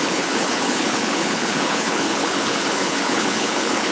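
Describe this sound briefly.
CNC plasma cutter's torch cutting steel plate, a steady loud hiss.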